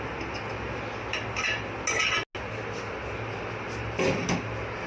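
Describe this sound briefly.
Steel vessel clanking against a steel cooking pot as boiled dal is tipped and tapped out into it: a few sharp metal knocks.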